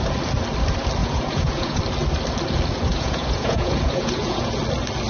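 Shrimp sizzling in a frying pan: a steady frying hiss with occasional small pops.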